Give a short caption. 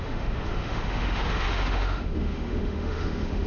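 Road traffic close by: the engines of a coach and a small pickup truck passing, over a steady low rumble.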